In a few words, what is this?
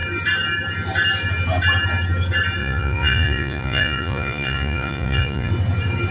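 train bell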